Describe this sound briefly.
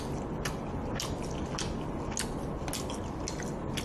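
A person chewing food close to a microphone.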